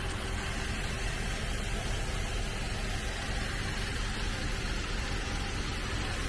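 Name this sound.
van engine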